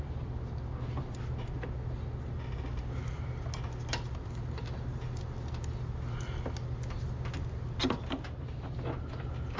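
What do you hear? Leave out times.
Scattered light metal clicks and knocks as an engine mount bracket and its bolt are handled and worked into line by hand, over a steady low hum.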